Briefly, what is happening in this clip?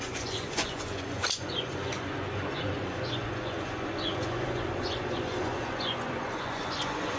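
Folding karambit knife drawn from a jeans pocket.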